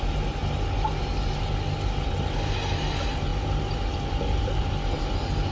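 Steady low machine hum with a faint, thin steady whine above it and a few soft ticks.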